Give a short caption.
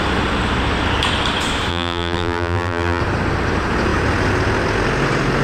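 Heavy fire-engine diesel engines running and moving off.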